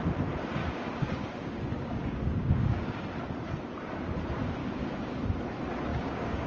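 Ocean waves washing in and breaking on coastal rocks, a steady surf hiss, with wind gusting on the microphone as an uneven low rumble.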